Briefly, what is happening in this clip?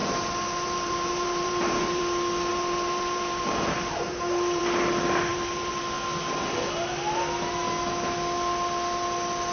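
Multicam 304 M Series CNC router's spindle running with a steady whine while the bit cuts a clear plastic sheet, the cutting noise coming and going.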